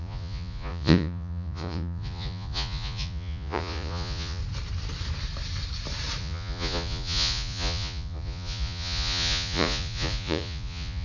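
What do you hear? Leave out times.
Unpacking handling noise: scattered knocks and clicks of bottles and luggage.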